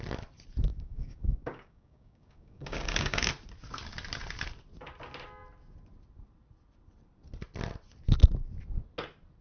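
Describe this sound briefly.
A deck of oracle cards being shuffled by hand in about five short bursts of riffling and slapping, with brief pauses in between.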